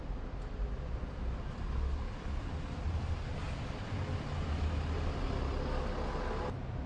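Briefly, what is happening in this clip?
Town-centre road traffic: vehicles running and passing, a continuous low rumble.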